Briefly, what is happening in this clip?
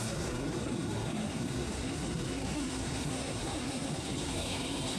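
KRL Commuter Line electric commuter train moving along a station platform. Its cars and wheels make a steady, even running noise with no let-up.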